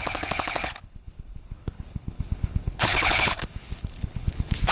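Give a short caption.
Battery-powered airsoft guns firing on full auto: a steady stream of rapid clicking.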